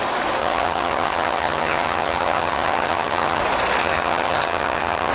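Steady traffic noise with a low engine hum.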